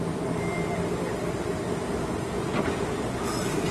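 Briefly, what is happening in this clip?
Electric streetcars rolling slowly along the tracks with a steady rumble and motor hum.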